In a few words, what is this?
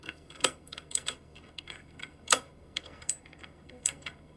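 keyboard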